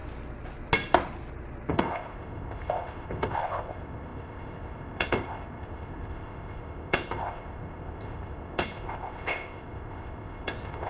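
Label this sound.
pan stirring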